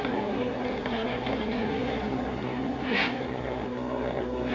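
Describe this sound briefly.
Steady drone of a light propeller airplane's engine heard from inside the cockpit, an even, unchanging hum.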